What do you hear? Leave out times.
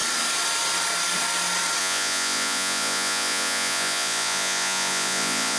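Angle grinder in a dust shroud cutting a groove into a wall, with a canister vacuum cleaner running on the shroud's hose to draw off the dust.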